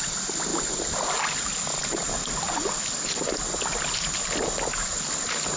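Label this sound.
insects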